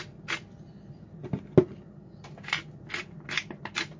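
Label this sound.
spice grinder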